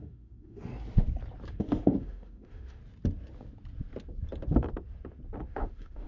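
Scattered knocks and thumps of gear being handled on a boat's deck as a landing net is taken out of a storage compartment and swung out, about five separate knocks over a low rumble.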